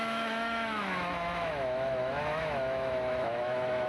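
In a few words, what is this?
chainsaw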